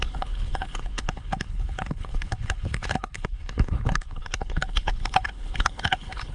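Heavy rain falling, its drops heard as many irregular sharp taps over a low rumble.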